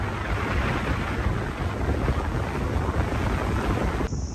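Strong wind buffeting the microphone: a loud rushing hiss over a low, fluttering rumble, cut off abruptly near the end.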